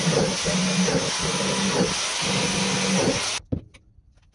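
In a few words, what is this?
power tool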